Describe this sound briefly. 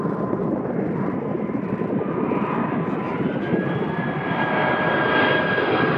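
Airbus Beluga XL's twin Rolls-Royce Trent 700 turbofans in a low flypast: engine rumble with a fan whine that builds as the aircraft approaches and is loudest as it passes overhead.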